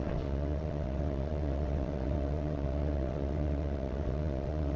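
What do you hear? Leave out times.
Volvo B7TL double-decker bus heard from inside the passenger saloon while under way.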